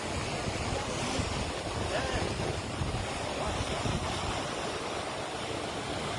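Swollen river in flood rushing steadily under a footbridge, with wind rumbling on the microphone.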